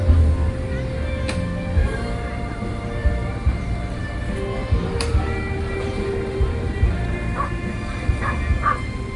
Sound of holiday and leisure tourists and residents, Dog, child, Binaural recordings
Bali District, New Taipei City, Taiwan, 1 July, ~17:00